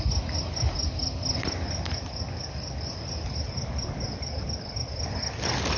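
Crickets chirping in a steady, even, high-pitched pulse, with low rumble underneath. A single sharp click comes about one and a half seconds in, and rustling starts near the end.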